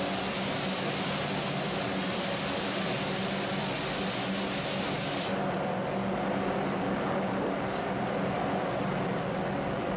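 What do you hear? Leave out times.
Compressed-air gravity-feed spray gun hissing as it sprays wood-effect lacquer.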